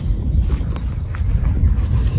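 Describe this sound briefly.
A dog breathing and sniffing quietly as it noses a log, over a low steady rumble with a few faint clicks.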